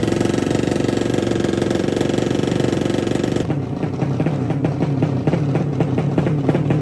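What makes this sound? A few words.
motorcycle engine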